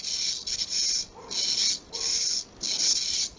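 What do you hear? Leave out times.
Hobby servo driving a robot arm gripper.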